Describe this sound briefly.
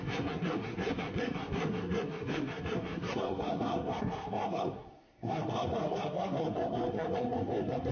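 Compact trim router running at high speed with a steady whine.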